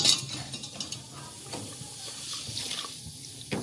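Stainless-steel pots and tongs clinking as they are handled, with liquid sloshing inside. The sharpest clink comes just after the start and another near the end.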